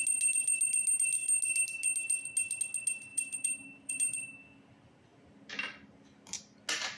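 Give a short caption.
Small handbell shaken rapidly.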